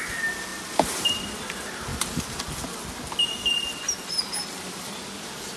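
Honeybees buzzing in an open hive super, a steady hum, with a sharp knock about a second in and a few short bird chirps.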